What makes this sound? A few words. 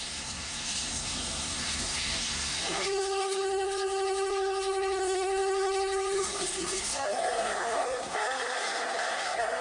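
train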